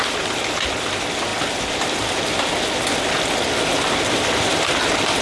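Mushrooms sizzling in a cast-iron pan, a steady hiss with a few sharp pops near the start and again about four and a half seconds in, as the moisture cooks out of them.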